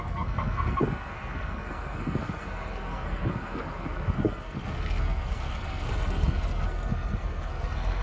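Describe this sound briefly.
Ford LT8000 truck engine running.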